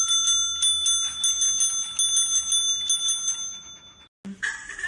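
A counter service bell, struck over and over by a dog's paw, rings in quick repeated dings, several a second, and stops about four seconds in.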